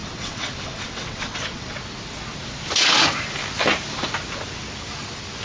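Metal scraping and a clunk from a pit bike's rear brake caliper being handled and fitted over the brake disc: a short loud scrape about halfway through, then a sharp clunk a moment later, with faint light ticks around them.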